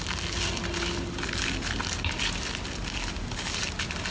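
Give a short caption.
Homemade fluffy slime being squeezed and worked by hand, giving faint, scattered crackles and small pops.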